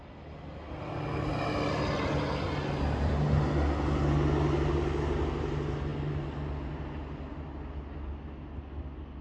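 Coal truck passing on the road: its diesel engine and tyre noise swell up about a second in, are loudest around the middle, then fade away, over a steady low hum.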